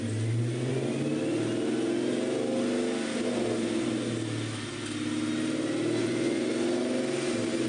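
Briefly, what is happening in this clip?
Dodge Challenger R/T's 5.7 Hemi V8, breathing through a cold air intake and Flowmaster Super 44 mufflers, making a wide-open-throttle dyno pull.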